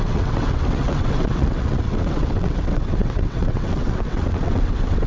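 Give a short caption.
Steady, loud wind rush on the microphone of a motorcycle riding at speed, with a low steady drone of engine and road beneath it.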